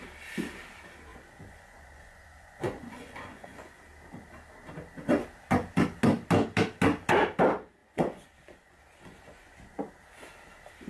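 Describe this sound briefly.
Wood knocking on wood with metal clinks as homemade wooden bar clamps are set across a glued-up board panel and metal pins are fitted into their holes.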